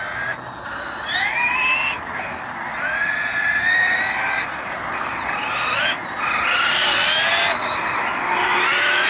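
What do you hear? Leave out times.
Motors of several electric radio-controlled cars whining, rising in pitch again and again as the cars accelerate.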